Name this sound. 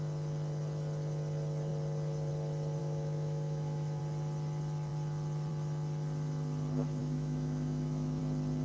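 electrical hum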